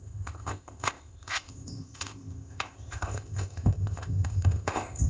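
Irregular sharp clicks and knocks of a Honda XRE 190's front sprocket cover being worked loose by hand, catching against the engine guard, over a low rumble.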